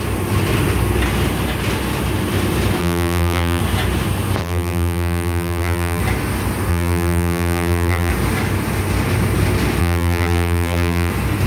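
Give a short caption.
Tea factory machinery, a blending or packing machine, running steadily with a low hum.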